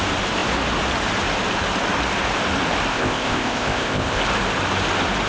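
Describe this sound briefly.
Steady rush and splash of choppy water from a passing boat's wake and spray, with wind buffeting the microphone. Under it is a faint steady hum from the center-console boat's twin Yamaha outboards running past.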